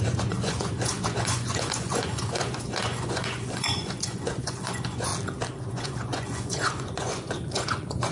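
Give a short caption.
Chewing mouthfuls of puffed rice mixed with grated coconut and sugar: a dense, continuous crackle of crunching.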